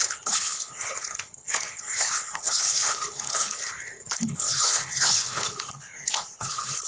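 A hand kneading and squeezing a soft, sticky dough of mashed ripe banana, semolina, flour and sugar in a stainless steel bowl, in irregular strokes with small clicks. The sugar is still being worked in until it dissolves.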